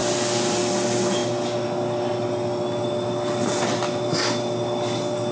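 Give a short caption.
A thick, 20-mil clear protective film is being peeled and stripped off a car's painted quarter panel, giving scattered sharp crackles and snaps of plastic.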